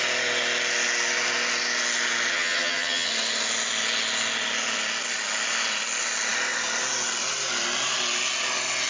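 A John Deere pulling tractor's 6.7-litre diesel engine running flat out under load as it pulls the sled down the track. It is loud and steady, easing off a little near the end.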